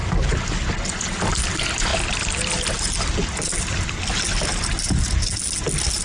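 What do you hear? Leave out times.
Lake water lapping and slapping against a boat hull, with a few sharp knocks on the boat.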